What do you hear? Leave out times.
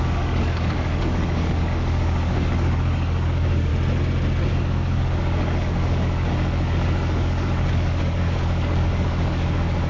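UTB 445 tractor's four-cylinder diesel engine running steadily while driving, heard from inside the cab.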